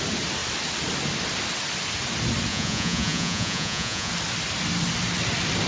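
Heavy rain falling steadily, with a low rumble of thunder that builds about two seconds in and swells near the end.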